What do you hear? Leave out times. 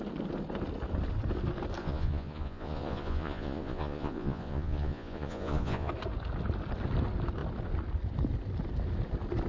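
Mountain bike riding over a gravel and dirt trail: tyres rolling over loose stones, the bike rattling, and wind buffeting the microphone.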